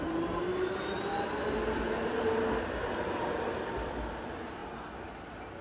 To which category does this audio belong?
Sound effects > Vehicles